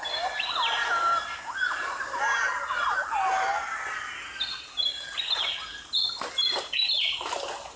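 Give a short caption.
Small birds singing and chirping: many short, overlapping whistled calls and trills.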